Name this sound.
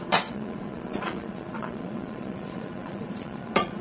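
kitchen utensils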